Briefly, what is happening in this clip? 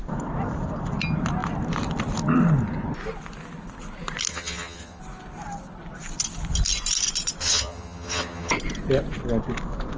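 Climbing carabiners clinking.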